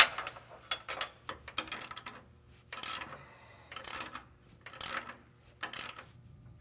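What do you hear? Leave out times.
Hand ratchet and socket clicking in short, repeated runs as the rock slider's mounting bolts are tightened into the truck frame.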